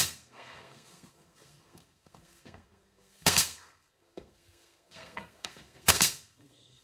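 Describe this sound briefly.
Nails being driven into wooden floorboards.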